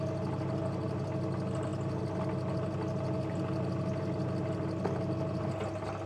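Myford Super 7 lathe running at a steady speed with its chuck spinning: a constant motor and gear hum with several steady tones.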